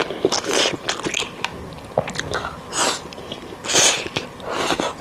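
Close-miked chewing of braised monkfish offal and rice: soft, wet mouth sounds broken by sharp little clicks, with a few louder moments about three and four seconds in.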